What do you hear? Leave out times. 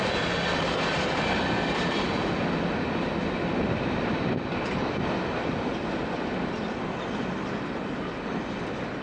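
Freight train's last covered hopper cars rolling away, their steel wheels clattering over the rail joints and fading as the train recedes.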